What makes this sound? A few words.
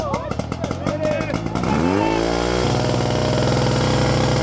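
fire pump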